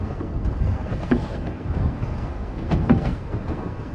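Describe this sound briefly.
Choppy bay water slapping against a fiberglass boat hull, with wind buffeting the microphone. A handful of sharp knocks stand out here and there.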